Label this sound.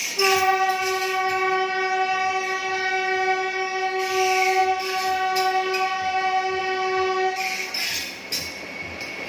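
train horn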